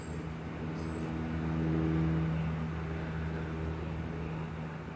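Breath blown steadily into a smoking tinder bundle of palm husk and mesquite bark to coax a bow-drill ember into flame, swelling about two seconds in. A steady low mechanical hum runs underneath.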